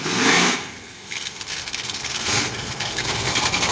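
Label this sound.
car engine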